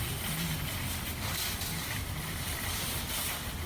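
Outdoor background noise: a steady low rumble and hiss, with two brief louder swells about one and a half and three and a half seconds in.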